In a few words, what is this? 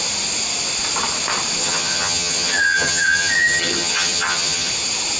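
songbird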